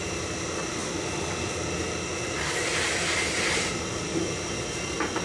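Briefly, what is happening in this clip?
Electric potter's wheel running steadily with a motor whine, while a trimming tool scrapes leather-hard clay from the turning piece.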